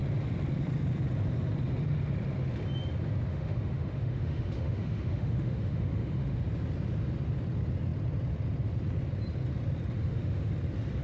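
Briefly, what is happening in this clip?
Dense motorbike traffic heard from a motorbike riding slowly in it: a steady, loud rumble of small engines with no letup. A few brief faint high chirps come through now and then.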